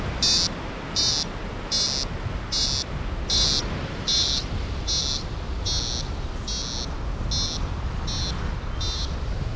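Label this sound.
variometer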